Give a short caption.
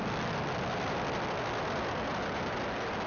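Delta IV Heavy rocket climbing after liftoff.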